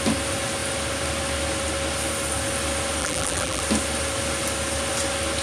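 Flour-coated chicken pieces frying in a pan of hot oil: a steady sizzle over a constant hum, with two light clicks of chopsticks, about a third of a second and four seconds in.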